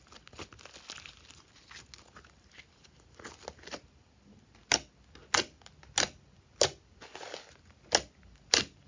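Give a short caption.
Thick slime being kneaded and squeezed by hand, giving sharp, irregular pops and clicks that come in clusters.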